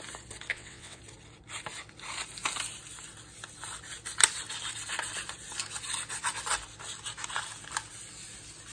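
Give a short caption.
Scissors snipping through crayon-coloured white paper, with the paper rustling and sliding as the cut pieces are handled: short, scattered snips and rustles.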